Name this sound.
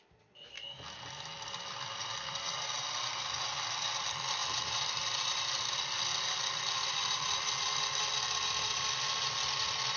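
milling machine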